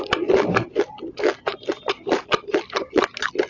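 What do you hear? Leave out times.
Crisp fried golgappa (panipuri) shells being bitten and chewed close to the microphone: dense, irregular crunching.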